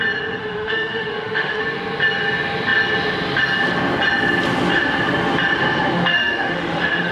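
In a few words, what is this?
train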